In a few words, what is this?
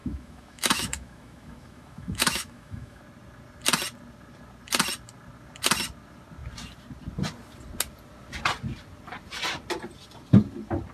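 click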